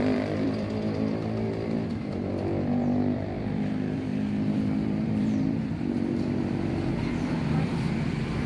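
Two-wheel hand tractor's single-cylinder diesel engine running steadily as the tractor is driven at walking pace; its note steps to a new pitch a couple of times.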